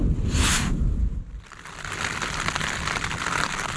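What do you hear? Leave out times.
Rain pattering steadily on the Terra Nova Solar Competition 1 tent, heard from inside.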